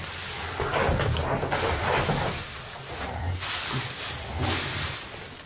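Calves slurping and sucking watery bran mash from a basin, in irregular gulps and splashes.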